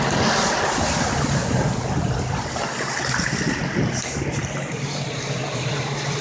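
Motorboat under way: the engine runs at a steady low drone while water rushes and splashes along the hull, with wind buffeting the microphone.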